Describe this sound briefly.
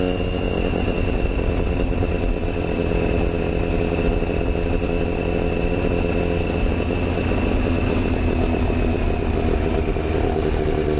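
Motorcycle engine heard onboard while riding.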